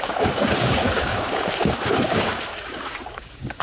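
Water splashing and sloshing as a wet cast net is hauled hand over hand out of a pond at the side of a wooden boat, with a sharp knock near the end.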